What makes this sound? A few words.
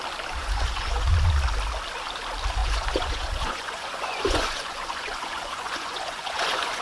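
water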